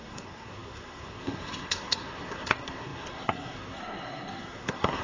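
Scattered small plastic clicks and taps as a satellite radio tuner is handled and pressed into place on a car console with double-sided tape, over a steady low hum.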